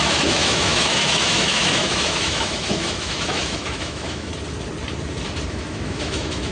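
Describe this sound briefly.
Wirtgen W100CFi cold planer milling asphalt and loading the millings into a tipper lorry just ahead of it. A steady heavy grinding rumble with rattling and diesel engine noise that grows louder as the machines come closer.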